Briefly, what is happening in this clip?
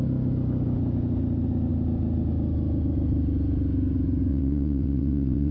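A 2003 Harley-Davidson V-Rod's liquid-cooled 60° V-twin running through an aftermarket CFR exhaust under way, its pitch rising and falling with the throttle.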